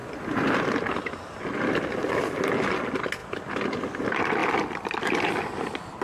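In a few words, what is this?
stirring snails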